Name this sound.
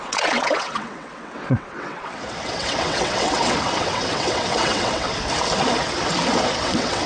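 river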